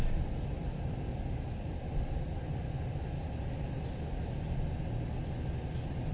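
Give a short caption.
Steady low rumble of a suburban passenger coach running along the track, heard from inside the carriage.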